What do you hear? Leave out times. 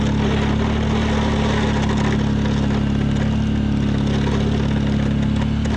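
Kawasaki Brute Force 650i ATV's V-twin engine running steadily under load while plowing snow.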